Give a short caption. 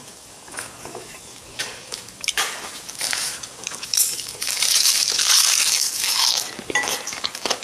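Close-miked eating.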